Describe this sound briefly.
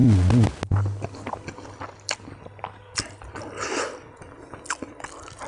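Close-up sounds of eating by hand.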